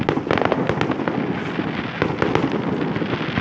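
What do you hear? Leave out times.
Aerial fireworks display.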